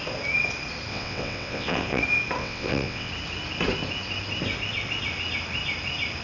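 A few faint, light clicks and knocks of metal valvetrain parts being handled as a K20A2 rocker arm assembly is put together on its shafts, the sharpest click right at the start. Under them runs a faint steady high tone, with a run of quick faint chirps in the middle.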